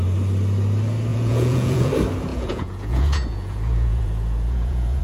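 Lifted Jeep Cherokee's engine running at low revs as it crawls up a rock ledge. The revs dip and rise briefly about two to three seconds in, with a single sharp knock just after.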